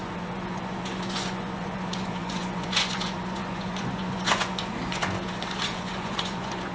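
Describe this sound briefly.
Scattered crinkles and crackles of gift-wrapping paper as a dog tugs at a wrapped present held out in a hand, over a steady low hum.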